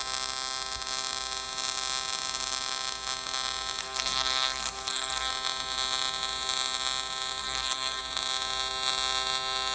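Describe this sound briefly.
AC TIG welding arc on thin aluminum at a fixed 45 amps from a trigger switch: a steady buzz of several even tones under a bright hiss, loudest as the arc strikes.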